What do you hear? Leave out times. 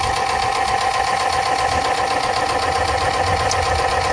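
3D-printed Newman motor running steadily: a faint, even buzz from the brushes and commutator pulsing the large coil as the magnet rotor spins.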